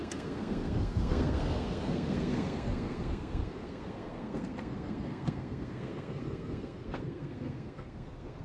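Sea waves washing on the shore with wind buffeting the microphone, swelling about one and a half seconds in, with a few faint clicks.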